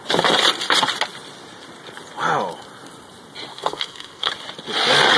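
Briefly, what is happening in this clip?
Handling noises from lifting a smoked turkey out of a steel drum smoker into an aluminium foil roasting pan: scattered sharp clicks and knocks and several short rustling, crinkling bursts.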